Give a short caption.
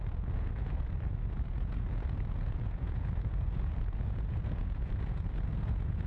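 Steady wind rumble on a microphone mounted outside a moving vehicle at road speed, with vehicle and road noise underneath.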